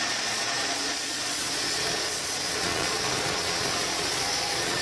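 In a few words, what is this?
electric motor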